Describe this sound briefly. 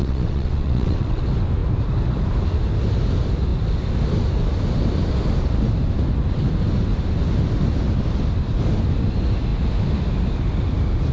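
Steady wind and road rumble of a car driving, mostly deep, with wind buffeting the microphone.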